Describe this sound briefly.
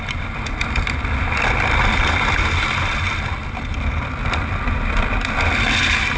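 Homemade drift trike rolling and sliding downhill on asphalt: the hiss and scrape of its PVC-sleeved lawnmower wheels on the road, under a low rumble of wind on the helmet camera's microphone.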